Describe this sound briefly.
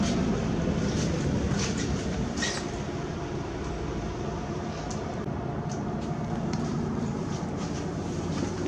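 Cabin noise inside a MAN Lion's City G articulated city bus under way: a steady engine hum with road noise, easing gradually over the stretch, and scattered sharp clicks and rattles from the interior fittings.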